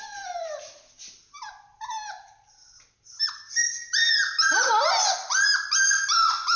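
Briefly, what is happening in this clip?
Two-month-old puppy whining.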